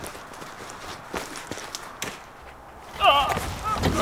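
Footsteps with a few light knocks, then a short voiced exclamation about three seconds in.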